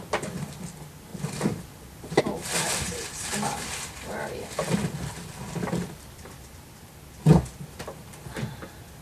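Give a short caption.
Hands rummaging through craft supplies while searching for a jar of gesso: scattered knocks, clicks and rustling as containers are picked up and set down.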